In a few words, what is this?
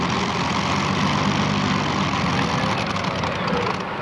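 tractor engine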